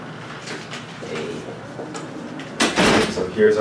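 Dry-erase marker writing on a whiteboard: faint scratchy strokes and taps. About three seconds in comes one loud, brief burst of noise, and then a man's voice starts.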